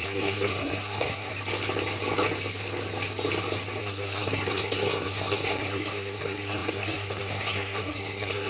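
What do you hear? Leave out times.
Waterfall: steady rushing and splashing of falling water, full of small droplet splashes, with a steady low hum underneath.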